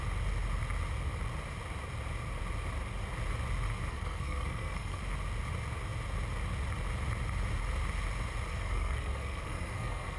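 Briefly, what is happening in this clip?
Light aircraft's piston engine and propeller heard from inside the Jodel 120A's cockpit, a steady loud drone mixed with airflow noise, on final approach to a grass strip through to the landing roll.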